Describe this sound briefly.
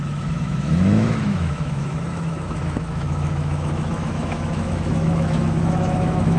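Vintage Alvis car engines running at idle.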